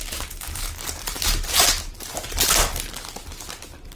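Foil wrapper of a trading-card pack being torn open and crinkled, with louder crinkles at the start and about two and three seconds in, dying away near the end.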